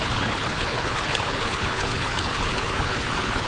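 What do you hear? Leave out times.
Long HO-scale model freight train rolling along the track: a steady rolling rumble of the cars' wheels on the rails, with a few brief louder clicks.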